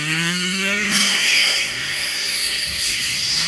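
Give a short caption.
Small two-stroke petrol engine of a 1/5-scale RC car.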